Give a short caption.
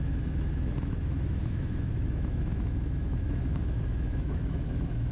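Motorcycle riding at road speed: engine running steadily under heavy wind rush on the microphone.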